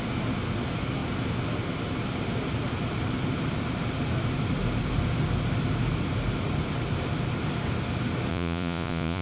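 Engine of a small passenger ferry running steadily, heard on board as a low drone with a little water and wind noise. It grows slightly louder midway as the boat manoeuvres in to the pier.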